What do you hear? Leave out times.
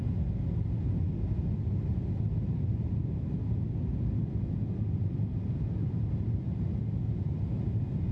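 Steady low cabin roar of a Boeing 777-300ER on final approach with flaps extended: its GE90 turbofan engines and rushing airflow heard through the cabin wall, with a faint steady high whine over it.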